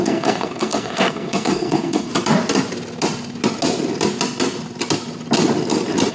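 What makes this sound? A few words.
spinning top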